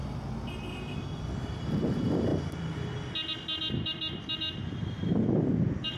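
Vehicle horn sounding in street traffic: a short held note about half a second in, then a quick run of about six short toots, and two more near the end. Two broader swells of engine noise rise and fall between them over the steady traffic rumble.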